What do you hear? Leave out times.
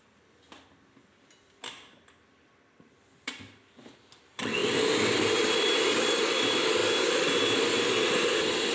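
A few light rustles and taps.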